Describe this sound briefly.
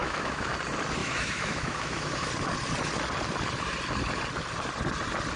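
Steady rush of wind over the microphone and road noise from a moving motorcycle.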